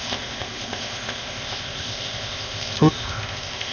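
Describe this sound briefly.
1921 Empire B-30 toy steam engine running throttled down: its single-acting cylinder chuffs in a rapid, even beat over a steady hiss of steam.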